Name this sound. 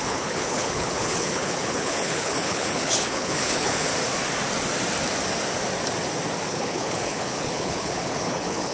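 ocean surf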